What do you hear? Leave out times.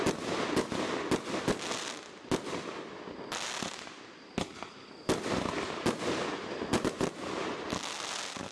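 Nova Pyrotechnics Firestorm consumer firework cake (75 shots, 20, 25 and 30 mm tubes) firing in rapid sequence.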